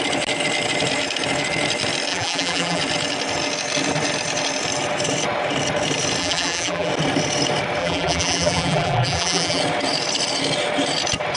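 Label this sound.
wood lathe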